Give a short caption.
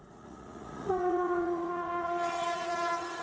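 WAP-4 electric locomotive running through at speed, its rumble growing as it approaches, sounding its horn.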